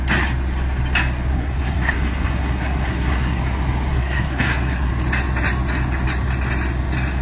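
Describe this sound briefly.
New Holland TC5070 combine harvester running with its engine and machinery in a steady drone.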